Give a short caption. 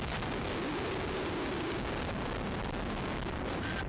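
Wind blasting the phone's microphone as a roller coaster train races along its track.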